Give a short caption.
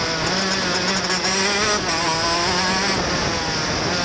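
TM K8 125 cc two-stroke engine of a KZ shifter kart at racing pace, its pitch climbing through the gears and dropping back at each shift, again and again.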